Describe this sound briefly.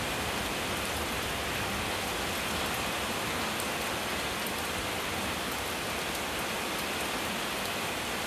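Steady rain falling on a wet paved lane and tree leaves: an even, unbroken hiss of rain.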